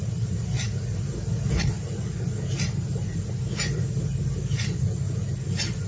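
Room tone: a steady low hum with faint, evenly spaced ticks about once a second, and a single low thump about two seconds in.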